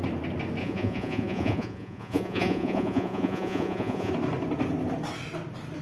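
Electric dough sheeter running with sheets of puff pastry dough: a steady motor hum under a fast rattling clatter of the belt and rollers. The run eases off just before two seconds in and starts up again sharply about half a second later, as the dough is passed back through the rollers.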